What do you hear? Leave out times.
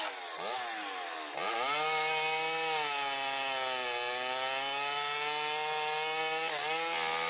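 Husqvarna L77 two-stroke chainsaw with an expansion-chamber exhaust pipe, running at full throttle through a large log. Its pitch dips and recovers several times as the chain bites into the wood.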